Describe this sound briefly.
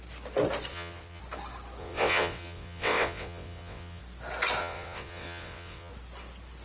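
Handling noises: a string of separate knocks, scrapes and wooden clunks as a large framed mirror and the things around it are moved.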